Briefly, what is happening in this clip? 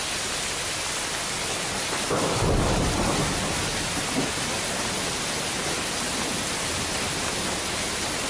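Heavy rain falling steadily, with thunder.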